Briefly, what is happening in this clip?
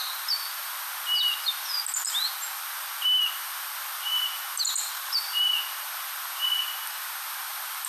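Wild birds calling.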